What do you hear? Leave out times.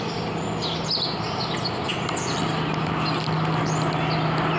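Short high bird chirps repeated at uneven intervals, while road vehicles pass.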